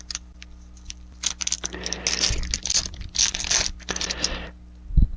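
Foil wrapper of a Topps Chrome card pack being torn open, crinkling in bursts for about three seconds, with a soft thump near the end.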